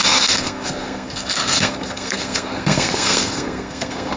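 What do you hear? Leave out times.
Packing tape on a cardboard shipping box being slit with a small blade and pulled at: irregular scratchy rasps and rustling, with a few sharp clicks of blade and cardboard.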